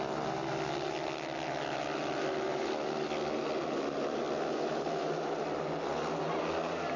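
Four speedway bikes racing together, their single-cylinder 500 cc methanol engines making one dense, steady drone of overlapping engine notes as the pack leaves the start and runs down the straight into the turn.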